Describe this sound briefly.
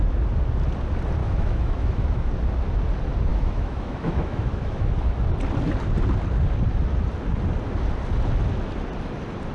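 River rapids rushing and splashing around a canoe's bow, a steady loud roar of whitewater, with wind buffeting the microphone.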